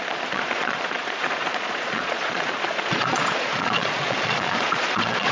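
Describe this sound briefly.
Steady rain falling.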